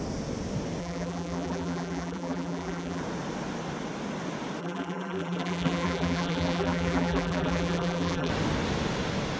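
Ocean surf washing up a sandy beach: a steady rush of breaking waves that swells a little louder about five and a half seconds in.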